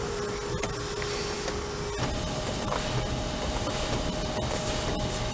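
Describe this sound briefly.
Sheet feeder of an industrial paper press running.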